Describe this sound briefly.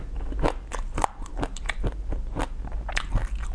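Close-miked biting and crunching of frozen chocolate sweets.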